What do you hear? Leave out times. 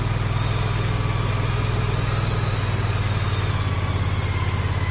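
Predator 670 V-twin engine running under way, with a steady whine that wavers in pitch.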